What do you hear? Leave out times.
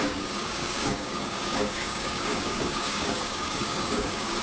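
Southern Railway S15 class 4-6-0 steam locomotive No. 506: a steady hiss of steam.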